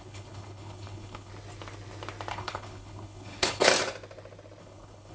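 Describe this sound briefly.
Beef bubbling and sizzling gently in a frying pan over a steady low hum, while a wooden spoon stirs and knocks against a plastic bowl of pasta salad.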